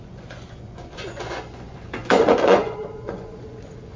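Condenser fan motor being set in place against the air conditioner's grille cover: a soft scrape about a second in, then a louder short clatter of metal a little past halfway, and a small click after.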